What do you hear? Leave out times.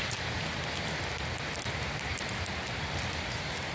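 Small birds at a feeder: faint scattered pecking ticks.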